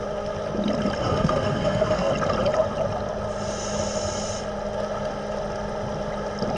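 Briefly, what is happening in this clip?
Scuba diver breathing through a regulator underwater.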